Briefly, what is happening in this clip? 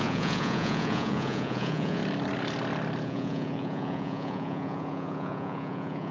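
Radial-engined propeller aircraft flying by with a steady engine drone.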